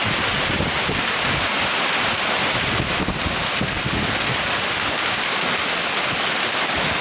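Heavy hailstorm: hailstones and rain pelting the street, parked cars and trees, a dense steady hiss peppered with many small sharp impacts.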